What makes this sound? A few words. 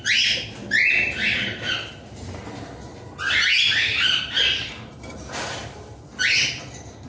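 cockatiel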